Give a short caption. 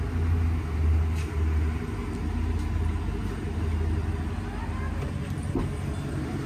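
Pickup truck engine running at a steady low idle.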